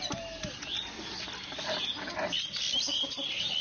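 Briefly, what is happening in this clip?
Chickens clucking and small birds chirping around a yard.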